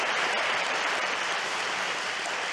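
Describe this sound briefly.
Audience applauding.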